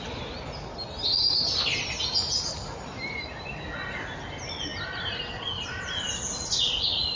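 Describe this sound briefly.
Several small woodland birds calling and singing, with short high chirps and twitters overlapping in bursts.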